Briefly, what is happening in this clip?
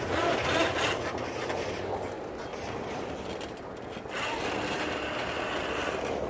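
Honda Ridgeline pickup reversing while its wooden hitch-mounted plow pushes and scrapes through snow. The engine runs with a low steady hum under the crunch and scrape of snow.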